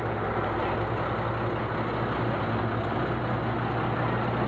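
Vintage fire truck's engine running steadily at low speed, heard from its open cab, a deep steady hum.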